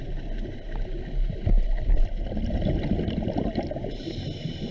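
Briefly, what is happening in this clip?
Scuba diver breathing through a regulator underwater, recorded through the camera housing.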